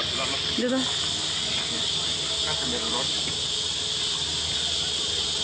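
Steady, high-pitched insect drone, an unbroken chorus with two bright pitch bands. A short voice about a second in and faint talk around three seconds sit over it.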